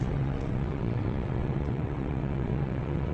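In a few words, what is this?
background noise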